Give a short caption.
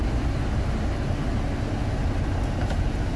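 Steady low hum of a 2014 Renault Samsung New SM5's engine idling, heard from inside the cabin, with the air conditioning running. The A/C has just been recharged with 500 g of refrigerant and is blowing cold.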